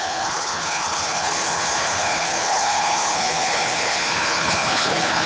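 Small DC hobby motors spinning the propellers of a cardboard toy boat: a steady buzzing whine that holds one pitch throughout.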